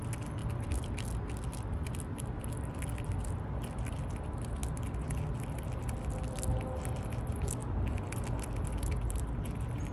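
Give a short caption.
Fox squirrel gnawing and chewing a nut held in its paws.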